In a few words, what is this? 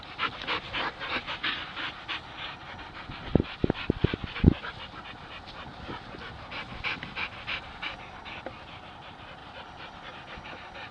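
dog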